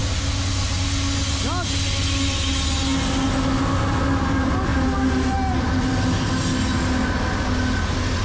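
Two GE AC44CW diesel-electric locomotives of a CSX freight train passing close by under power: a loud, steady engine rumble with a held tone. By the end the tank cars behind them are rolling past.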